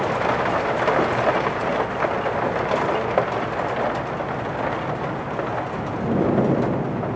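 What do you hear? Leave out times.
Steady rain falling, a dense hiss that slowly eases off.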